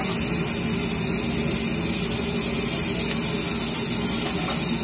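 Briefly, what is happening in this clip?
Egg fried rice sizzling steadily on a large flat iron griddle while two metal spatulas scrape, chop and toss it.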